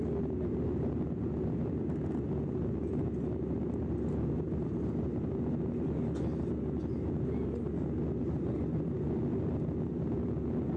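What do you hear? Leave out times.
Airbus A320 cabin noise in flight shortly after takeoff: the jet engines and the air rushing past the fuselage make a loud, steady low drone, heard from a window seat over the wing.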